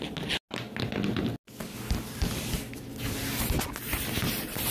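Scattered light clicks and taps of small plastic toy horse figures being handled and set down on a laminate floor, with handheld camera handling noise. The sound cuts out twice briefly in the first second and a half.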